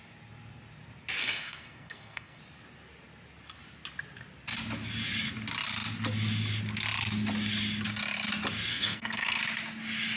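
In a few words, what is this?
ratchet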